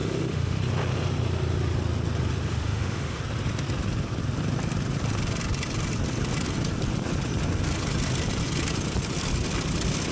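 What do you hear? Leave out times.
Enduro motorcycle's engine running continuously, its speed rising and falling a little now and then.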